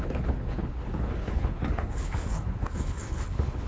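Chalk drawing on a blackboard: two short bursts of strokes about two and three seconds in, over a low steady room hum.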